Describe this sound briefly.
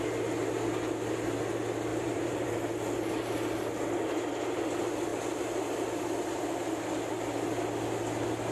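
Rice combine harvester running steadily while it cuts rice: engine and threshing machinery make a constant low hum under dense machine noise.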